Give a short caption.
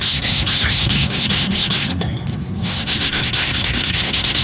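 Sandpaper rubbed by hand in quick back-and-forth strokes over the steel of an axe blade cut from an old saw blade.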